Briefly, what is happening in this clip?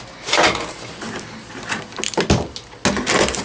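Cardboard toy box being handled: a series of short, irregular rustles, scrapes and knocks as the box is turned over in the hands.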